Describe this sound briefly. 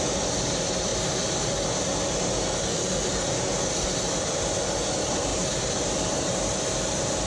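Steady jet engine and airflow noise heard inside the cockpit of a jet trainer in cruising flight, with a steady whine running through it.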